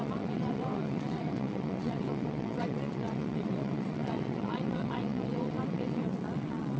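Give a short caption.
Steady cabin noise of an Airbus A320 on approach, heard from a window seat over the wing: the engines and rushing air make an even roar.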